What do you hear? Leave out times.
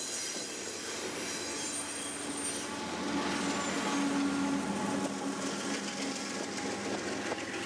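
Double-stack container freight train rolling past, its wheels squealing and clattering over the rails.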